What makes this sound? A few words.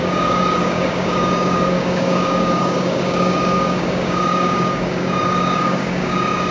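backup alarm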